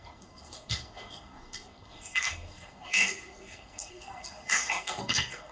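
Metal forks clinking and scraping on plates as sponge cake is cut and eaten: a handful of scattered light clicks and short scrapes, the sharpest about two and a half seconds in.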